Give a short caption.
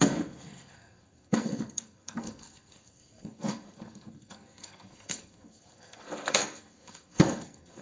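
Heavy steel motor stator clunking and knocking as it is shifted and set down on a steel block.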